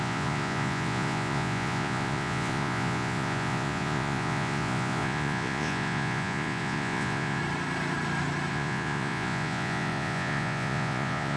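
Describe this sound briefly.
Steady running of the ThawRig's machinery: the Honda gas engine of the hot-water pressure washer at a constant speed, together with the vacuum tank system suctioning the meltwater up the hose.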